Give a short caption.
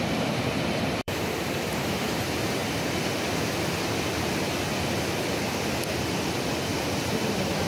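Steady rush of a swollen river in spate.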